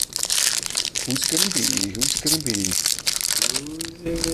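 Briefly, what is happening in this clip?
Foil wrapper of a Topps baseball card pack being torn open and crinkled by hand in a long series of sharp crackles.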